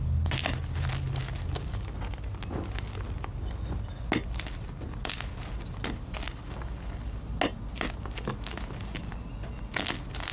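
Blocks of gym chalk crushed and crumbled between the fingers: irregular crisp crunches and snaps over a soft gritty crumbling, with the sharpest snaps about four and a half and seven and a half seconds in.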